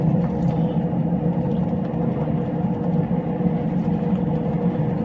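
Steady low background hum holding a couple of constant tones, with faint light taps now and then.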